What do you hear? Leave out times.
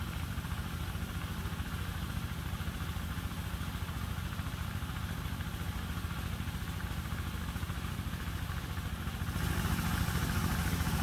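A sand-suction pump's engine running steadily, with a jet of sand-laden water gushing out of the discharge hose.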